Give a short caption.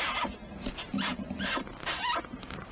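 Wild turkeys calling.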